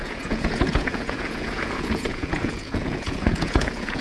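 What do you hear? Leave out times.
Full-suspension 29er mountain bike descending a rocky trail: tyres rolling and knocking over rock amid a steady rush of noise, with frequent clatter and rattle from the bike and pedals scraping on rock.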